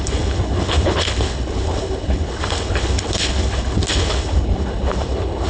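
Dry dead twigs snapping and crackling as they are broken off and gathered by hand: a few sharp snaps, the loudest about three seconds in.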